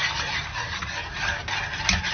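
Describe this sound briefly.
Whisk stirring butter into a sauce in a pan on low heat: a continuous light scraping, with a faint sizzle underneath.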